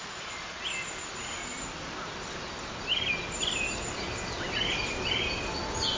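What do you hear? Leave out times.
Birds chirping in short, repeated calls over a steady rush of water spilling across a small river weir.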